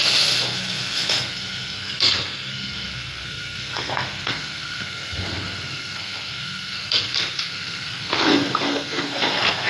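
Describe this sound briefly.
Metal spoon stirring rice into a large aluminium pot of boiling meat stock, with scattered clinks and scrapes against the pot.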